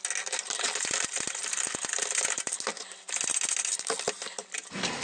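Light metallic clicks and rattles as nuts are loosened and spun off the threaded antenna connectors on a satellite set-top box's metal back panel, with a brief scraping rush a little past halfway.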